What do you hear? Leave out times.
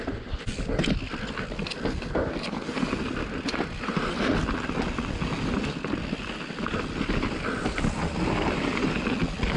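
Mountain bike riding a rough dirt trail: steady tyre and ride noise broken by many rattles and knocks from the bike over bumps.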